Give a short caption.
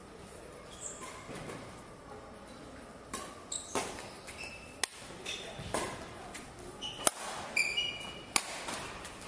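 Badminton rally in a hall.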